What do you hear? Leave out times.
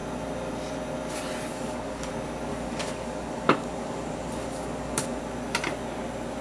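Light knife-and-hand handling of a horse mackerel fillet on a wooden cutting board: soft scraping.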